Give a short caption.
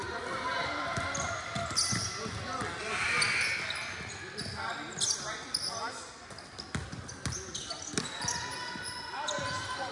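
Basketball game on a hardwood gym floor: the ball bouncing as it is dribbled, with short knocks and footfalls, over indistinct shouting from players and onlookers.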